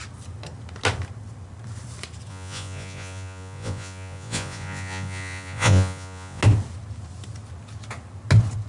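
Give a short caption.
Several sharp clicks and taps over a steady low hum.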